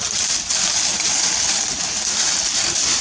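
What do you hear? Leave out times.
Steady high-pitched outdoor background that swells and fades, with several sharp crackles of dry twigs and leaves as baby macaques clamber through the branches.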